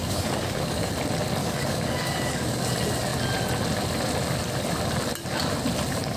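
Fish in a chili-tomato paste sizzling and bubbling in a wok over the stove, a steady hiss as the sauce reduces.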